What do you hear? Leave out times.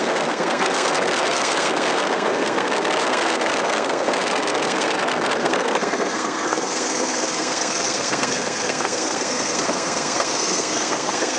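Auto-rickshaw riding at speed: its small engine running under heavy wind rushing across the microphone through the open sides.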